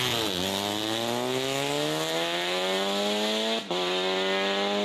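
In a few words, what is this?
rally car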